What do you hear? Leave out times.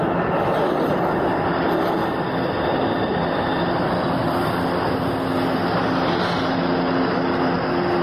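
Metro train noise.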